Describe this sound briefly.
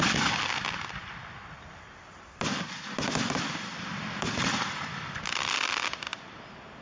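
Aerial firework shells bursting overhead: many sharp bangs at irregular intervals, most trailed by a longer fading rumble.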